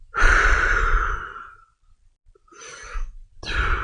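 A person sighing heavily into a microphone, one long breathy exhale about half a second in, then two shorter breaths near the end.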